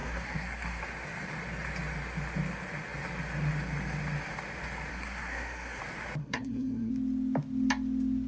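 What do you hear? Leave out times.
Meditation soundscape: a steady rushing, water-like noise over a low hum that pulses in a slow, regular beat, with faint low tones rising out of it now and then.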